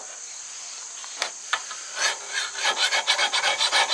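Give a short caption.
Hand file scraping across the edge of a steel tomahawk head held in a bench vise. A few light clicks come first.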